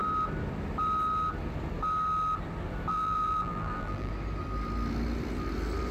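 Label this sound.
reversing alarm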